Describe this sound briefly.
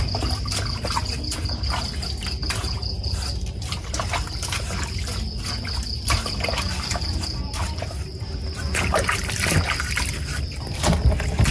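Hands washing leafy vegetables in a plastic basin of water: irregular splashes, sloshing and drips.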